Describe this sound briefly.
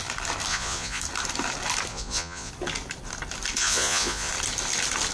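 Crinkling and crackling with many small clicks, from plastic packaging and small plastic toy figures handled close to the microphone, along with paper rustling.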